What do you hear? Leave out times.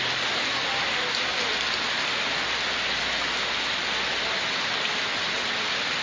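Heavy rain falling steadily, an even, unbroken hiss of countless drops.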